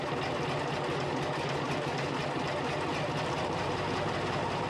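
International 484 tractor's D-179 three-cylinder diesel idling steadily just after starting, with the valve cover off and the rocker arms working in the open. The valve lash has just been freshly adjusted.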